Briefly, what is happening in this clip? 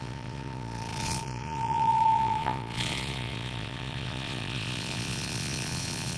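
Small antique tractor engine running at low speed as the tractor creeps up onto a tilting balance-beam platform.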